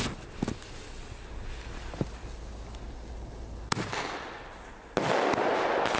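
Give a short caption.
A firework cake firing aerial shots into the night sky.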